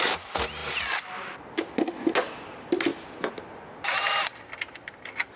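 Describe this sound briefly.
Cordless drill-driver whirring in several short bursts as it spins fasteners out in the engine bay, with sharp metal clinks of sockets and tools in between.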